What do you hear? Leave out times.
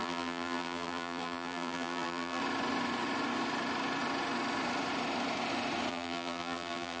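1953 Keystone K-91 8mm silent-film projector running: a steady mechanical whir from its motor and film transport.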